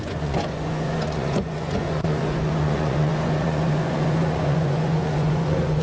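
Engine of an Era AC Cobra replica running at a steady note under way, with a steady rush of road and wind noise and a few brief clicks in the first two seconds.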